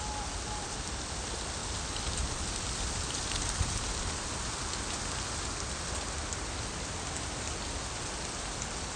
Tempelhofer Feld, Berlin, Deutschland - wind in poplar trees
place revisited, autumn saturday, cold wind
(Sony PCM D50, DPA4060)